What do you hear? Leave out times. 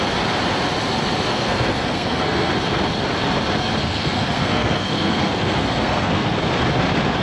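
Steady wind rush buffeting a GoPro Hero 9 microphone as a road bike is ridden along asphalt, an even roar with no breaks.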